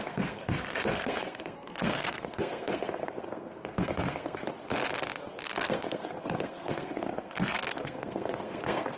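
Fireworks and firecrackers going off: a dense, irregular string of sharp bangs and crackles with stretches of hiss between them.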